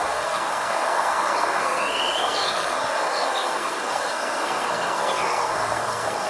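Steady outdoor background noise with a few faint bird chirps scattered through it, one of them a short rising call about two seconds in.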